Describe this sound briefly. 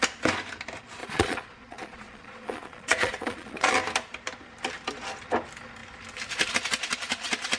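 Household handling sounds: sharp clicks, knocks and clatters of hard objects being picked up and set down.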